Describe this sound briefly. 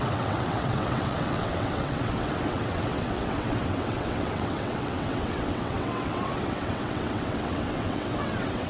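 Steady, even rush of water noise, with no clear swells or breaks in level.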